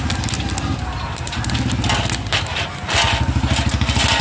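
Large iron-drum popcorn machine running with a steady low, fast-pulsing mechanical drone that gets louder about three seconds in. Over the drone, popcorn crackles and scrapes as the paddle stirs it inside the drum.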